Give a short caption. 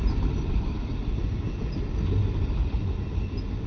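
Autorack freight cars of a CSX train rolling past close by: a steady low rumble of steel wheels on the rails, broken by scattered sharp clacks as the wheels cross rail joints.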